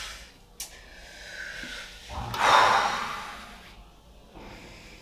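A young man's heavy breathing: a breath at the start, then a long, loud breath out about two and a half seconds in. A short click comes about half a second in.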